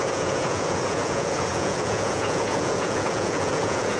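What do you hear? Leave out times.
Steam train running across a steel girder bridge, its rumble growing steadily louder as it approaches.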